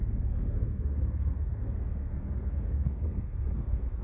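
Steady low rumble of a moving car's road and engine noise.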